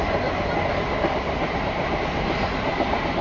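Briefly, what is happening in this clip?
Passenger train running along the rails, heard from inside the carriage: a steady rumble of wheels and running gear.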